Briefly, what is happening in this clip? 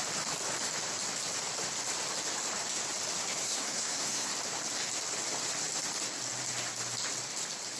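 Steady rain-like patter: a dense, even hiss scattered with many small ticks.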